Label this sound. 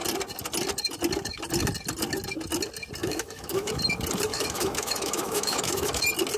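diesel engine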